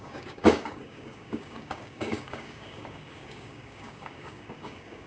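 A single sharp knock just under a second in, then a few faint taps, with the room otherwise quiet.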